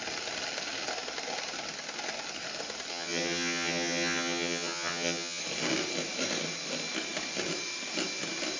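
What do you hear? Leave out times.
Electric hand mixer running, its beaters whisking egg whites into a froth in a plastic bowl.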